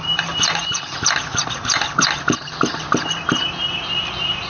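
Hand vacuum pump being squeezed about ten times in quick succession, roughly three strokes a second, each stroke a sharp click, drawing vacuum on a Ford F-150's IWE (integrated wheel end) hub actuator to test whether it holds vacuum.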